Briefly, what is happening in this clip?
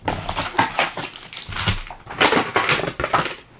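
Foil wrappers of Panini Select soccer card packs crinkling and tearing as the packs are handled and ripped open. The crinkling comes in irregular stretches.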